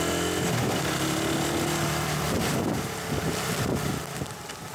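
Motorcycle engine running under way, its note shifting in pitch, then easing off and getting quieter about three seconds in.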